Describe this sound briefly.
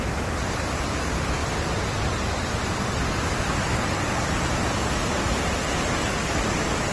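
Man-made waterfall pouring down a stone wall into a basin: a steady, even rush of falling water.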